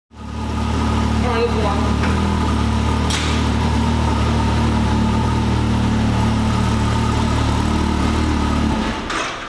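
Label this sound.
UTV engine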